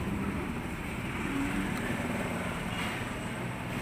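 Steady low rumble of road traffic, with a vehicle engine humming.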